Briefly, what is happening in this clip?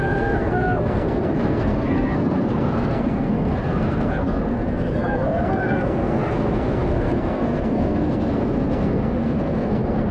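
Georgia Scorcher steel stand-up roller coaster train in motion, heard from the seat: a steady, loud rush of wind and wheel noise on the track.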